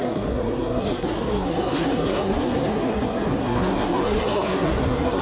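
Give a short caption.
Ocean surf washing in over the sand, with wind buffeting the microphone in gusts.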